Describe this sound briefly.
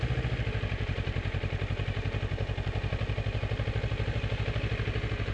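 Kawasaki ER-6f's 650 cc parallel-twin engine revving up and down several times as the bike accelerates and eases off.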